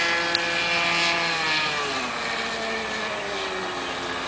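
Engine of a Sig Kadet LT-40 radio-controlled trainer droning in flight overhead. About two seconds in, its pitch falls and settles lower as the throttle is pulled back to slow the plane for a stall test.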